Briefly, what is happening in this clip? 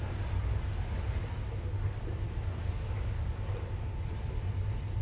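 Steady low rumble of the MV Seaventure's engines and machinery heard on deck while the ship cruises slowly, with a faint steady whine above it.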